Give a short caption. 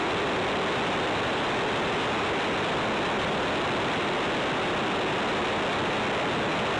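Loud, steady rush of an RC model Tiger Moth's motor, propeller and passing air, heard through the overloaded microphone of a camera mounted on the plane, with a faint hum that wavers slightly in pitch.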